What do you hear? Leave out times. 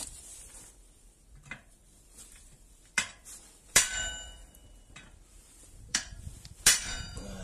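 Hammer blows on a dented motorcycle wheel rim braced on a wooden block in a vise, struck to straighten the dent.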